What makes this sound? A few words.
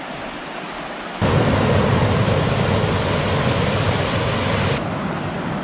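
creek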